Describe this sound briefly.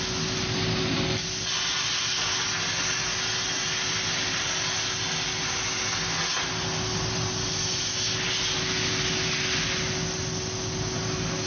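Techserv Blue Marlin CNC plasma cutter running, its air plasma torch giving a loud, steady hiss over a constant hum.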